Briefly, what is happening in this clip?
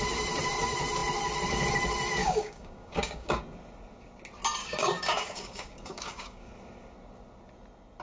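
Stand mixer motor running steadily as its flat beater turns through stiff cookie dough.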